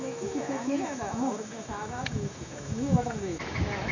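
Indistinct voices of people talking, over a steady high hiss that cuts off abruptly about three and a half seconds in.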